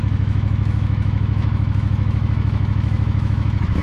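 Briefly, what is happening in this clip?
Husqvarna V554 stand-on mower's engine running at a low steady idle.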